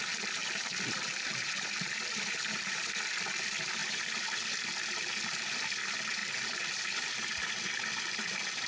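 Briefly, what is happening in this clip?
A steady, even high hiss runs through the outdoor scene.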